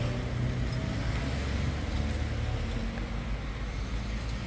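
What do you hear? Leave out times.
Street traffic: cars passing one after another over a steady low rumble.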